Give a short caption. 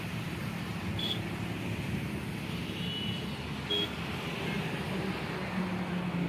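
Steady low rumble of outdoor ambience, with a few short, high-pitched calls scattered through it.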